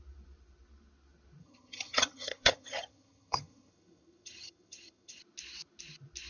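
Lipstick cases handled: a quick run of sharp clicks about two seconds in and a single click near three and a half seconds, then a lipstick twisted up in its tube, making a series of short scraping strokes about three a second.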